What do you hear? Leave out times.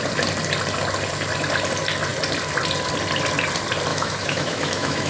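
Pot of tomato stew simmering on the stove: a steady hiss with scattered small pops of bubbles breaking at the surface.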